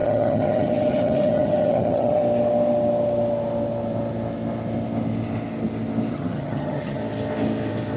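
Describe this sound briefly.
Yamaha outboard motor on an inflatable boat running steadily under way.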